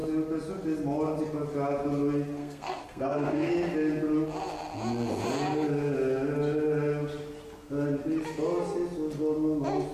Botez, Largu
Botez=Baptism by the Rumanian Orthodox
Romania